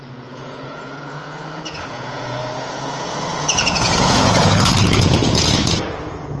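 Rally car approaching at speed on a tarmac stage, its engine revving and growing steadily louder as it nears. It passes about four and a half seconds in with a rattle of sharp cracks, then the sound drops away suddenly and the engine fades into the distance.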